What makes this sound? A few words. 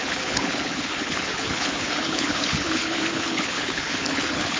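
food handling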